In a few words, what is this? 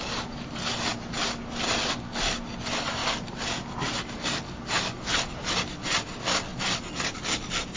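candy cutter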